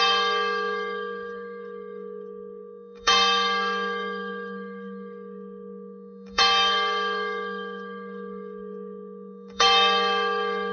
Rue Jean Jaurès, Haspres, France - Haspres - Département du Nord église St Hugues et St Achere - Tintements cloche Aîgüe.
Haspres - Département du Nord
église St Hugues et St Achere
Tintements cloche Aîgüe.